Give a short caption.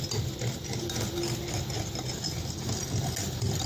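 Wire whisk beating cake batter in a glass bowl.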